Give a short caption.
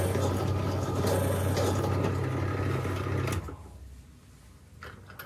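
An electric woodworking power tool running steadily with a low hum as it works a wooden board.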